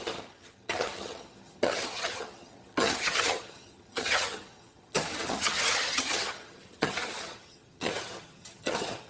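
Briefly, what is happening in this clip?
Metal spoon stirring Epsom salts in a plastic tub.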